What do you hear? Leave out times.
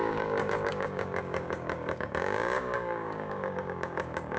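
Motorcycle engine running, its pitch falling as the bike slows.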